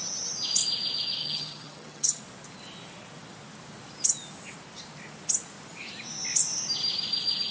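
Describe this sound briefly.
Birdsong repeating in a loop.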